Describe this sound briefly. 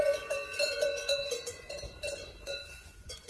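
Cowbells on grazing cows' collars clanking irregularly as the animals move their heads to crop grass, at least two bells of different pitch ringing together.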